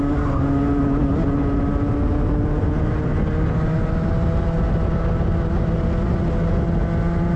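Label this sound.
kart engine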